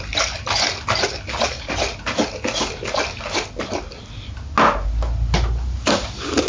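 Liquid sloshing in a lidded jar of water, oil and soap shaken hard by hand, about three shakes a second, mixing the oil into the water. About four and a half seconds in, a sharp knock as the jar is set down, then a couple of clicks near the end.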